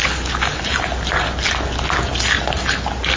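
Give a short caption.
Silicone spatula stirring granulated sugar into a soft creamy mixture in a glass bowl.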